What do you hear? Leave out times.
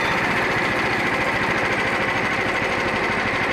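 Frontier OS27 bandsaw mill's small petrol engine starting and running up, driving the band blade through a newly fitted drive belt as the belt and blade tracking are checked.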